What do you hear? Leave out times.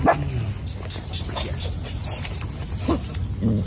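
A young local Cambodian dog barking in short single barks while nosing through grass.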